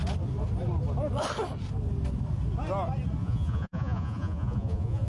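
Voices of people talking close by in a crowd over a heavy, continuous low rumble. The sound drops out for an instant about three and a half seconds in.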